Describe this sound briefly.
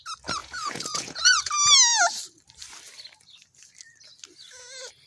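Miniature schnauzer puppy whining in a string of short, high-pitched yelps.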